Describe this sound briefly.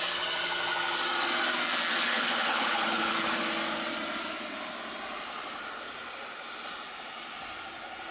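Large radio-controlled scale model of a Mil Mi-8 helicopter in flight: a steady whine from its drive and rotors.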